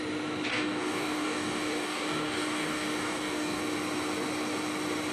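Steady electrical hum and hiss from bench equipment, with a single short click just under a second in.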